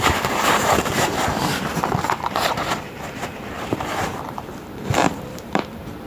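Rustling and crinkling of zippered fabric amenity kit pouches being handled and laid down, mostly in the first half, with a few sharp taps later, the loudest about five seconds in.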